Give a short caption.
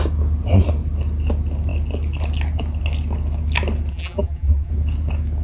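Close-up chewing and biting of fried tilapia, rice and pakbet vegetables eaten by hand: a steady run of small wet mouth clicks and smacks.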